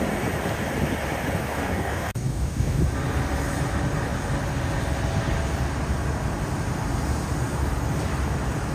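Grove TM1500 truck crane's diesel engine idling: a steady low rumble that breaks off for an instant about two seconds in.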